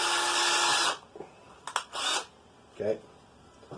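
Cordless drill with a number 36 bit running steadily at one pitch, drilling through the cup of a spent 209 shotgun primer, then stopping suddenly about a second in. A few faint clicks follow.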